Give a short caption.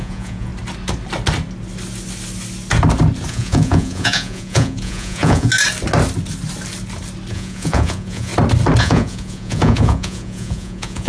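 Gloved hands patting and pressing a soft besan (gram flour) roti dough flat in a stainless steel bowl: clusters of slaps and thumps with the odd metallic clink of the bowl, over a steady low hum.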